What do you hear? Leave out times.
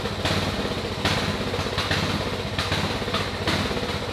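Ariens riding mower's 17.5 hp Briggs & Stratton engine running just after starting on a newly fitted carburetor, running a little rough.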